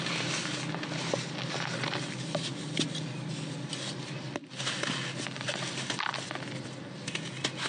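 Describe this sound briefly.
Dry red dirt crumbled by hand in a plastic basin: crunching and crackling as dry clumps break, with hissing rushes of loose dirt falling through the fingers.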